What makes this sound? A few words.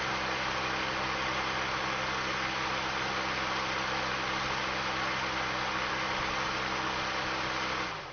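radiator fan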